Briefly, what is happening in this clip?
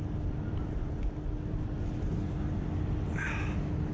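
Wind rumbling steadily on an action-camera microphone out on open water.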